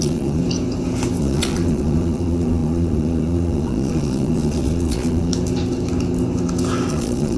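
A person biting into and chewing a soft muffin breakfast sandwich close to the microphone: faint wet mouth clicks and soft squishes, a few more near the end. A steady low hum runs underneath.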